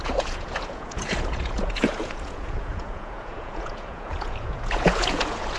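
Water splashing in irregular bursts as a hooked rainbow trout thrashes at the surface of a shallow river, with the heaviest splashing near the end as a landing net is scooped through the water around it.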